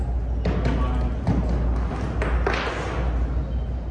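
Clatter of stage gear and cables being handled: several sharp knocks and clanks, the loudest near the end, over muffled background talking and a steady low hum.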